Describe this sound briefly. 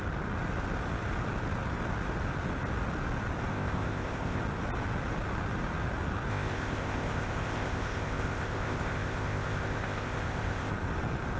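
Steady wind and road roar of a Yamaha Tracer 700 ridden flat out at about 195 km/h in sixth gear, its engine held at top speed.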